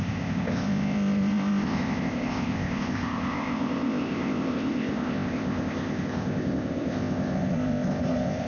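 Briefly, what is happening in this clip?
Helicopter tow tractors running steadily at a slow towing pace, a steady low engine hum that swells as they pass.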